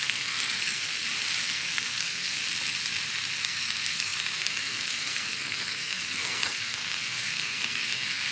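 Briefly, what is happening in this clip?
Sliced pork, cabbage and carrot sizzling steadily in a hot frying pan on a camp stove.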